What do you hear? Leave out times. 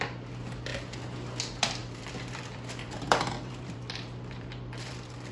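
Clear plastic packaging bags crinkling and hard plastic parts clacking as toy-quad components are unpacked and set down, with scattered knocks over a steady low hum.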